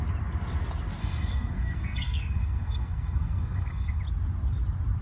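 Wind rumbling on the microphone, with a few short bird chirps in the background.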